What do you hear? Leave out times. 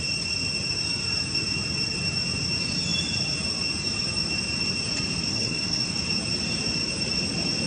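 Steady outdoor ambience: a constant high-pitched drone held on one pitch over a low, even rumble.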